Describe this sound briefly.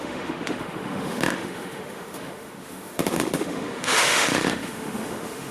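Celtic Fireworks 'Bring It On' 65-shot firework barrage cake firing.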